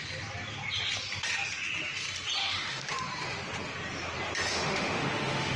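Metal tools and a metal rod clinking and knocking against the underside of a car as an exhaust is fitted: a handful of sharp single clinks, one to two seconds apart, over a low steady background hum.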